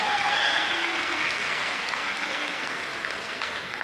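Audience in a gymnasium applauding and dying down gradually, with a few brief shouts near the start.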